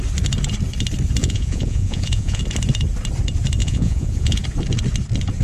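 Mountain bike rattling and clicking as it rolls over a rough, leaf-covered dirt trail, with a steady low rumble of wind and vibration on the bike-mounted camera.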